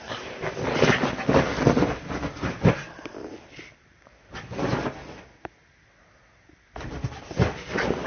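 Rustling and bumping of fabric and phone handling as a dog moves about right against the camera, with a few seconds of quiet and a single click in the middle.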